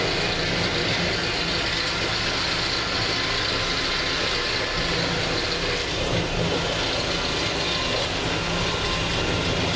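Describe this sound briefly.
Valtra 6800 TwinTrac tractor's diesel engine running steadily under load, heard from inside the cab, as it drives a 3-metre pasture topper through tall grass.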